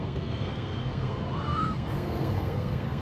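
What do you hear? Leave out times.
Steady low background rumble.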